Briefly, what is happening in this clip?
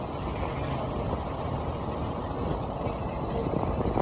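Motorcycle riding at speed, with wind rushing over the GoPro's microphone and the engine of a TVS Apache RR310, a single-cylinder bike, running underneath.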